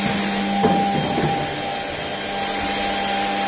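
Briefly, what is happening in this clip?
Paint spray machine running steadily, a motor drone with the hiss of spray, while clear polyurethane varnish is sprayed onto a wooden floor.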